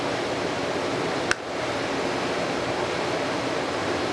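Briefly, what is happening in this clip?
Steady even hiss of background noise.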